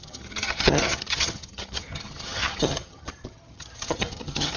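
The crisp baked crust of a pizza crunching and crackling as a large straight cutting blade is pressed down through it onto a metal pizza pan, in several separate cuts about a second or two apart.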